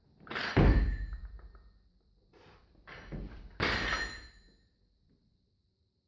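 Two heavy thunks about three seconds apart, each with a short ringing tail: a loaded 70 kg barbell with bumper plates shifting on the floor as the lifter sets up for a snatch.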